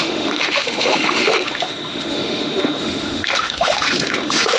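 Hooked bream splashing and thrashing at the water surface beside a kayak as it is played in, in several irregular bursts of short splashes.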